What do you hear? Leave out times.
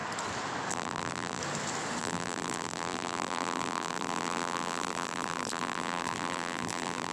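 Road traffic on a city street.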